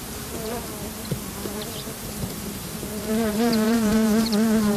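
A flying insect buzzing: a wavering drone, faint at first and much louder from about three seconds in, which rises in pitch and cuts off suddenly near the end.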